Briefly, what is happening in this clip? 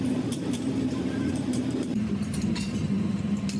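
Loud, steady drone of workshop machinery.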